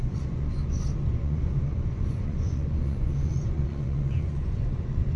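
Steady low rumble of a car driving along a paved road, heard from inside the cabin.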